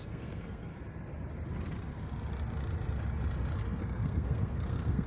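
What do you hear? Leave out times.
Car cabin noise while driving: a steady low rumble of engine and tyres that grows gradually louder.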